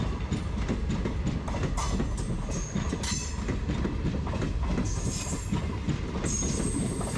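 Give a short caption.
Freight train wagons rolling past: a loud, steady rumble with the clatter of wheels over rail joints and short high squeals from the wheels at times.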